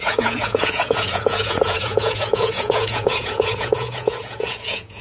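A steel knife blade being stroked back and forth on a wet sharpening stone, about three strokes a second, each a short pitched scrape, trailing off near the end. The blade is laid low to thin the edge and raise a burr.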